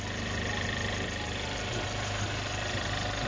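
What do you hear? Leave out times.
Audi A1's 1.4 TFSI four-cylinder petrol engine idling steadily, running smoothly without sputtering on freshly replaced intake manifold and throttle-body seals.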